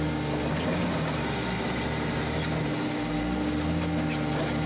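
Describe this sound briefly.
Engine of a hydraulic car crusher running under load as the press flattens stacked cars, with a steady hum over a wavering, labouring engine note and scattered cracks of crumpling metal.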